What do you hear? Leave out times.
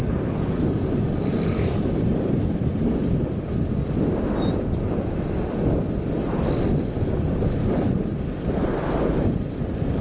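Steady wind rush on the microphone and running noise of a motorcycle riding at speed, with a few brief louder gusts.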